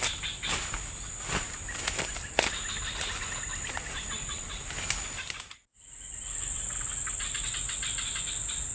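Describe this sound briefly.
Footsteps pushing through dense ferns and undergrowth, with leaves rustling and twigs snapping in irregular sharp cracks, over a steady high-pitched drone of insects.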